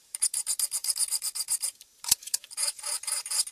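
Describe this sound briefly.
A flat hand file rasping back and forth across the steel of a fireman's axe head clamped in a bench vise. It goes in quick, repeated scraping strokes, with a few brief pauses between runs.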